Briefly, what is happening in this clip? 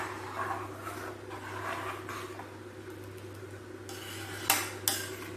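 A metal spoon stirring thick gravy in a metal kadai, scraping and clinking against the pan.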